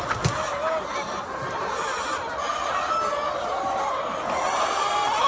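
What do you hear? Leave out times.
A flock of laying hens clucking and chattering continuously, many birds calling over one another.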